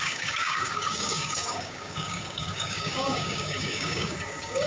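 Water running from a kitchen tap into the sink as dishes are washed by hand, with a few light clinks of dishes near the start.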